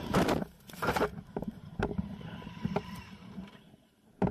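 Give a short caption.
Honda Africa Twin's parallel-twin engine and wind noise while riding a sandy track.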